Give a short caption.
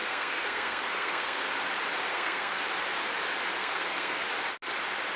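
Steady heavy rain, an even dense hiss of falling water pouring off a roof edge.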